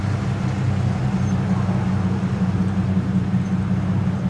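Motor vehicle engine running steadily, a low even hum with faint road noise.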